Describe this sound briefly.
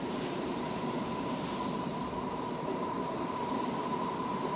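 R68 subway cars running through a station without stopping, a continuous loud rumble of wheels on rail. High wheel squeal comes and goes.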